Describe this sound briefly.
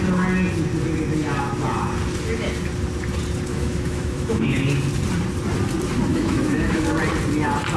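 Indistinct voices talking on and off, with horses walking on the dirt footing of an indoor arena and their hooves thudding now and then.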